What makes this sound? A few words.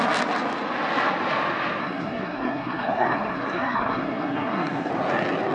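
jet engine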